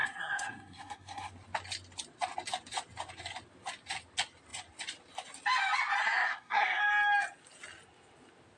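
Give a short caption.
Rooster crowing.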